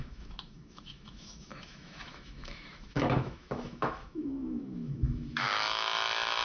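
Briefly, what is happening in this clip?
A few scattered knocks and handling sounds.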